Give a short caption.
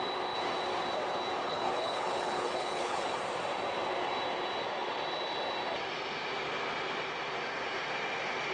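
Jet engines of a taxiing Boeing 747 freighter running at low power.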